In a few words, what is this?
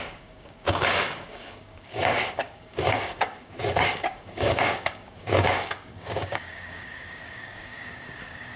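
knife chopping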